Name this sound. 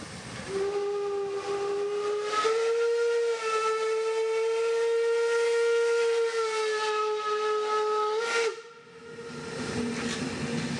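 steam whistle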